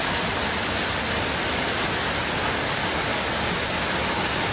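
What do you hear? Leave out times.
A tall waterfall running full, its water falling onto rock in a steady, even rush.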